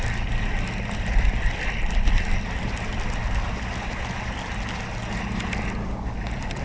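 Fishing reel being cranked steadily with a light rattle as a hooked bass is reeled in, over a faint steady hiss.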